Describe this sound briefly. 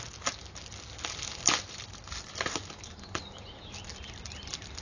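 Foil-lined insulated bubble mailer being pulled open by hand.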